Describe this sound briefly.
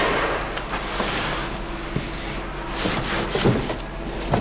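Cardboard box being unpacked by hand: cardboard flaps and packing scraping, plastic bags around the metal mount brackets rustling, and a few knocks as parts are set on the workbench.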